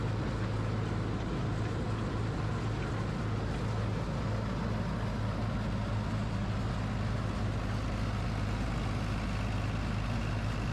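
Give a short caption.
John Deere 820 tractor engine running steadily under load, pulling a New Holland 489 haybine mower-conditioner as it cuts sorghum-sudangrass.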